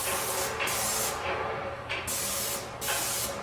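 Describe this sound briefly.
Paint spray gun spraying primer onto cabinet doors in short passes.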